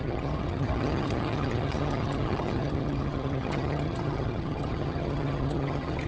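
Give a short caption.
Steady rumble and wind noise from a bicycle being ridden over herringbone brick paving, with a few small knocks from the bumps.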